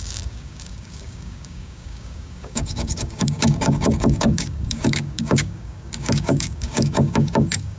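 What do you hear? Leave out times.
Razor blade scraper chipping a brittle, flaking finish off old dresser wood: sharp clicks and short scrapes as flakes snap off.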